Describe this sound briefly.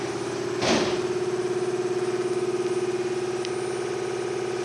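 Inside a Tokyu 8500 series electric commuter train.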